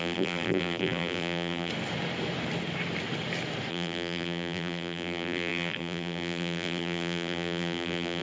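Steady outdoor background noise, broken by a quick run of four sharp knocks about half a second in and one more sharp click about five and a half seconds in.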